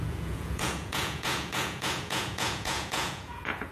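A hammer striking a steel hollow hole punch, about nine sharp blows at three to four a second, driving it through paper into a wooden block to cut a hole; two lighter knocks follow near the end.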